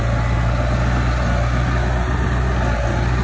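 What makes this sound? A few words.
diesel engine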